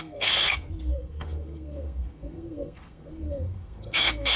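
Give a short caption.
Worx WU175 20 V cordless drill driver driving screws into wood, run in short bursts with pauses between them.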